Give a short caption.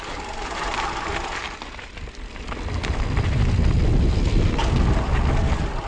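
Mountain bike riding down a rocky forest trail: tyre noise with the bike clattering over stones and roots in many small clicks and knocks.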